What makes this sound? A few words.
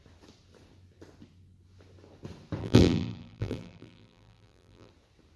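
body fall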